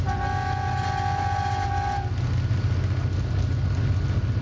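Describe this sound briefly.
Diesel locomotive heard from inside the cab, its engine and running gear giving a steady low drone.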